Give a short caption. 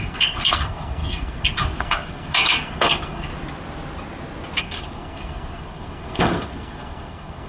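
Irregular clunks and clicks of a scooter being unstrapped and taken down from a carrier on the front of a motorhome, straps, hooks and metal parts knocking, over a low steady rumble.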